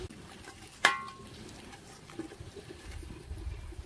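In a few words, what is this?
drink can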